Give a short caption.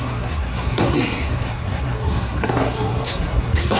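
Tennis ball bounced a few times on a hard court before a serve.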